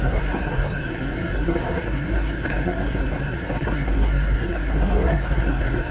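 Airliner flight-deck noise on final approach: a steady rush of airflow and engine noise with a heavy low rumble, and a faint steady high whine over it. A small click sounds about two and a half seconds in.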